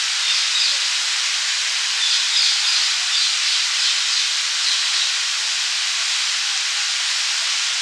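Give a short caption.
Park fountain spray falling into its pond as a steady hiss of splashing water. Songbirds sing over it in several short phrases of quick high notes.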